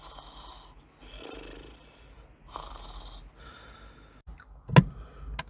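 A person snoring, three slow snores about a second and a half apart, followed near the end by a few sharp clicks and knocks.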